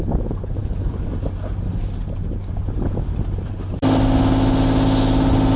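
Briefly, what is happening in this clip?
Fishing boat's engine running steadily in several abruptly cut stretches.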